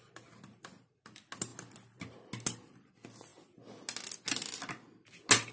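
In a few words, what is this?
Lego bricks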